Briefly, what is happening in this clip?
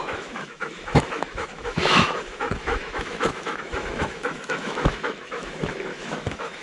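A hiker breathing hard while climbing a steep stretch of trail, with short clicks of footsteps among the breaths.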